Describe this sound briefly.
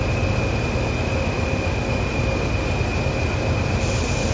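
Class 20 diesel locomotive standing with its English Electric engine idling.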